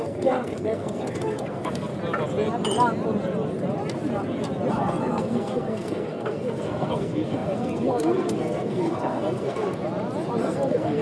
Mechelen, Belgique - Mechelen main square
Quiet discussions on the bar terraces, sun is shinning, very much wind, the bell is ringing twelve.
Mechelen, Belgium